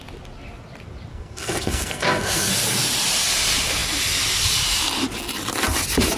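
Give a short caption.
Plastic wrap crinkling and rustling as it is pulled off a newly unboxed tankless water heater, with a few sharp knocks from handling the packing.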